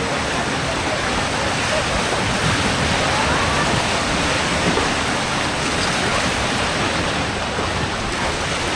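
Water churning and rushing steadily as the boats of a Zierer Jet Ski water carousel sweep round through the pool, ploughing up wakes.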